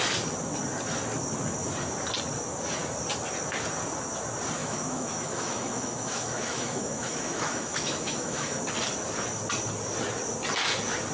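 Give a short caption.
Steady high-pitched chorus of insects, with a few short clicks and knocks scattered through it.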